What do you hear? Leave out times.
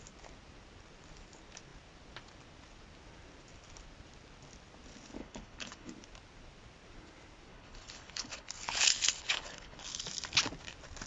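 Flossy foam-bead clay squeezed and pulled apart by fingers.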